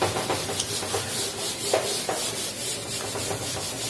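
Whiteboard eraser wiping across a whiteboard in repeated short strokes, a faint dry rubbing.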